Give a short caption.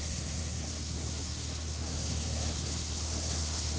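Tractor-driven paddy thresher running steadily while threshing rice: a low engine hum under a loud rushing hiss of air and straw from the machine.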